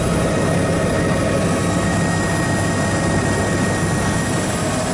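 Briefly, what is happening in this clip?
Helicopter running on the ground with its rotor turning: a loud, steady rush of engine and rotor noise.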